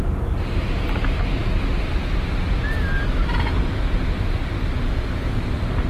cologne, maybachstrasse, grosse schaukel
nachmittags- schritte in kies, schwingen auf grosser synchronschaukel, im hintergrund ballschüsse gegen hauswand
soundmap nrw - social ambiences - sound in public spaces - in & outdoor nearfield recordings